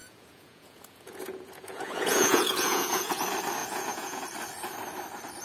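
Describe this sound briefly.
Brushless electric RC stadium truck (Thunder Tiger Phoenix XT) accelerating hard from a standstill on loose dirt, its tyres spinning and its motor whining.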